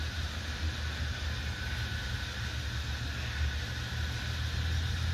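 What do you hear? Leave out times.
Motorized hangar door running as it opens.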